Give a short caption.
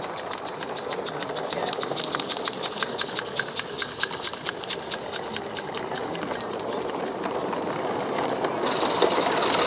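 Live-steam 16mm-scale garden railway locomotive running with its train, its exhaust beating in rapid, even chuffs.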